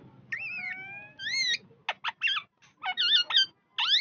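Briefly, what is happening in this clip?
Rose-ringed parakeet calling.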